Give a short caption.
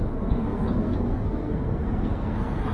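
Street traffic at a busy downtown intersection.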